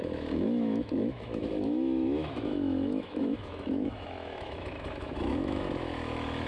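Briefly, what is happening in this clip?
Dirt bike engine revving up and down in short bursts as the bike is ridden slowly over rocks.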